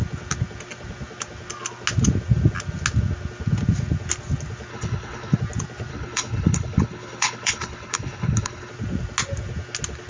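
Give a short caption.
Irregular light clicks and taps of metal parts of a Daiwa World Spin 4000 spinning reel and small tools being handled during assembly, with soft handling bumps between them.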